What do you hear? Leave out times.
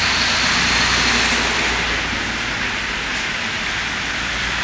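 Traffic noise from vehicles passing on an elevated viaduct overhead.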